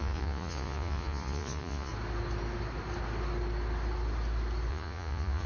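Soft rustling and small clicks of cotton macramé cord being wound by hand round a bundle of cords, busiest in the first half, over a steady low background rumble.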